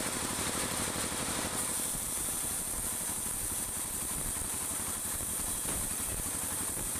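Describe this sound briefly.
Band sawmill running steadily.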